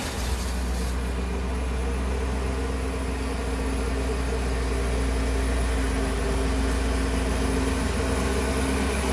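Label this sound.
car engine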